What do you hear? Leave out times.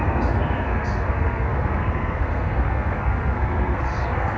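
Steady low rumbling outdoor background noise, with a few short, faint high bird chirps scattered through it.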